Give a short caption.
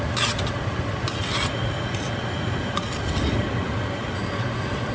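Chopped onions sizzling in a stainless steel skillet while tongs stir them and scrape against the pan, with a few light clicks of the tongs on the metal.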